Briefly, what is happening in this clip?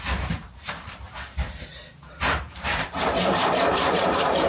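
Japanese-style pull saw crosscutting a block of beech: a few slow, uneven starting strokes.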